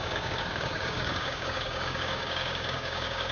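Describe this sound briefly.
Case IH Farmall 40B compact tractor's diesel engine idling steadily.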